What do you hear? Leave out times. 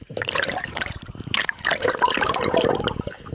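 Pool water splashing and gurgling around a swimmer's strokes, picked up by an action camera inside its waterproof housing as it dips in and out of the surface.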